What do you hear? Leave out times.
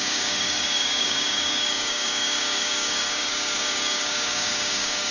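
Ryobi pressure washer kicking on.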